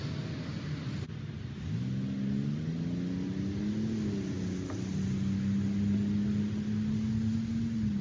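An engine running with a steady hum. Its pitch climbs between about one and a half and three and a half seconds in, holds level, then dips slightly near the end.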